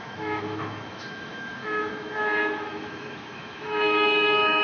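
New Jersey Transit train's horn sounding several blasts as the train approaches, the last the loudest and held about a second.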